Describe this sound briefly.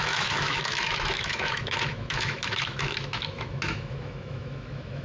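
Mussels in their shells tipped into a pan of hot, reducing cider cream sauce and stirred: shells clatter and click against the pan over a steady hiss.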